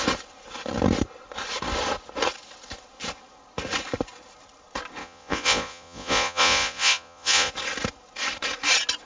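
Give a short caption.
Snow shovel digging into packed snow: the blade scrapes and cuts, and chunks of snow are lifted and tossed, in irregular strokes.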